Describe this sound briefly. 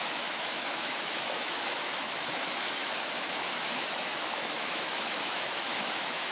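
Loud, steady rush of whitewater pouring through a river rapid, an even roar of churning water.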